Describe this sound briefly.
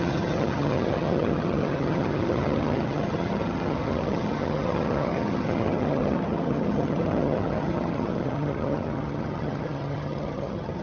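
Helicopter flying close overhead.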